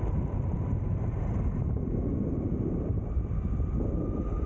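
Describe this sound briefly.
Wind rushing over the microphone of an electric mountain board at speed, with a faint whine from its belt-driven Flipsky 6384 brushless motors that rises slowly in pitch.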